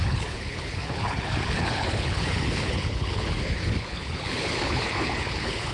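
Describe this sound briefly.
Small waves breaking and washing up a sandy shore.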